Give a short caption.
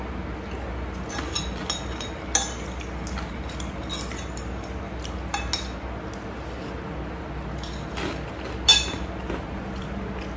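Metal spoon and fork clinking and scraping against a ceramic plate while eating. A scattering of sharp clinks.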